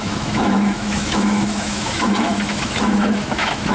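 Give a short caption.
Small 0-4-0T saddle-tank steam locomotive hissing steam as it moves off slowly.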